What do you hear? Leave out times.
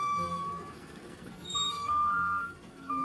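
Automated side-loader garbage truck idling steadily, with several sharp air hisses typical of air brakes.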